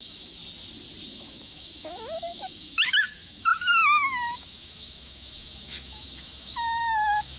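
Small white Pomeranian vocalizing: a short rising whine, then sharp high yips, each followed by a falling, drawn-out howl-like cry. The yips and falling cries come twice, with a steadier cry between them.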